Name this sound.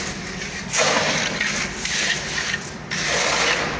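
trowel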